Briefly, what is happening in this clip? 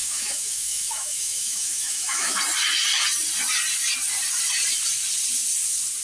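A pressure jet spraying the scooter during cleaning, heard as a steady hiss that swells and fades as the jet moves.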